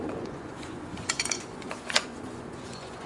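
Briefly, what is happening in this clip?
Plastic bumper-trim clips on a Mini Cooper S R56 clicking and snapping as the grille and fog-light trim piece is pried and pulled off its tabs.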